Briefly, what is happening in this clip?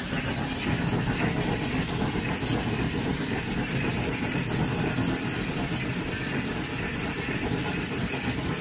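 Steam locomotive 414.096, an Austro-Hungarian 0-8-0 of 1906, at close range.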